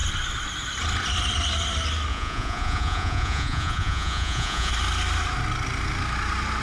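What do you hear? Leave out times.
Go-kart engine running at speed, its pitch rising and falling as the kart goes through the corners, over a heavy low rumble of vibration on the on-kart microphone.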